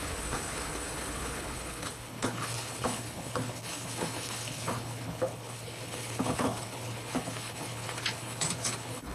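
Beef strips and broccoli sizzling in a hot wok, with a wooden spoon stirring them from about two seconds in, scraping and knocking against the pan. A few sharper knocks near the end are the loudest sounds.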